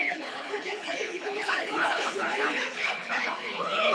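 Overlapping chatter of a roomful of young children and adults talking at once, with high children's voices among it.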